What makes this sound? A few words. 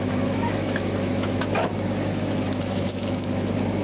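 backhoe loader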